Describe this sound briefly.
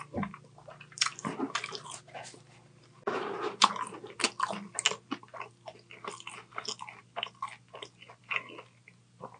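Close-miked chewing of crispy battered spicy orange chicken: a run of wet smacks and crunchy clicks from the mouth.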